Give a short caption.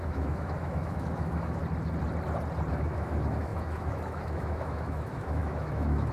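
Water rushing and splashing along the hull of a slowly cruising electric boat, a steady unpitched wash over a low rumble, with no motor whine standing out.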